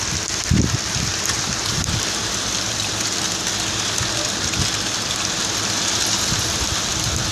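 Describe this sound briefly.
A heavy hail and sleety snow shower falling on a tiled roof, a steady pattering hiss.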